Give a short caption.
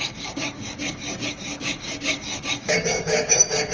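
Flat hand file scraping the edge of a metal model-aircraft wing in quick, even, repeated strokes, with a high metallic ring.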